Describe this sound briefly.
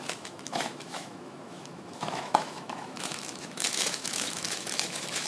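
Thin clear plastic packaging bags crinkling as they are handled and pulled open.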